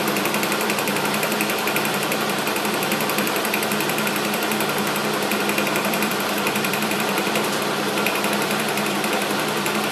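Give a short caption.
Logan metal lathe running under power while taking a cut on the chucked part.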